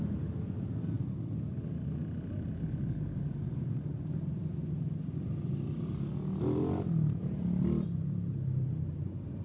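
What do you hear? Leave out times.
Road and traffic noise heard from a moving electric tricycle: a steady low rumble.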